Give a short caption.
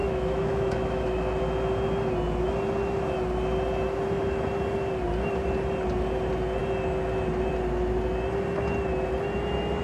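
Bobcat 435 mini excavator's diesel engine running steadily under its hydraulic pump, with a high whine over the engine note and small dips in pitch now and then as the boom and arm are worked. The hydraulics are working again after the main pump's drive coupler was replaced.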